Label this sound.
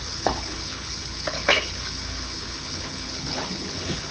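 frying food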